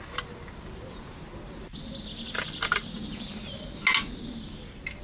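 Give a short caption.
Scattered sharp clicks and knocks of an old black-painted tin lamp being handled: its metal case, wire handle and hinged back cover tapping and snapping as it is turned over and opened.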